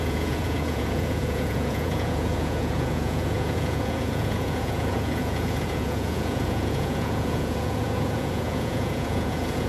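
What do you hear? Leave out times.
A borewell drilling rig running steadily: a heavy engine drone with a constant rushing hiss as air and water blow out of the newly drilled borehole, which has struck water.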